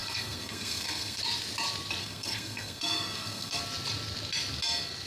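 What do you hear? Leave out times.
Prawns with onion and tomato sizzling in an iron pan as a spatula stirs them. The spatula knocks and scrapes against the pan in repeated sharp clinks, several ringing briefly, over a steady frying hiss.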